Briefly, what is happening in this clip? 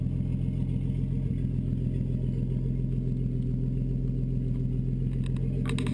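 Nissan RB20DET turbocharged straight-six idling steadily through an open exhaust that ends at the 3-inch front pipe.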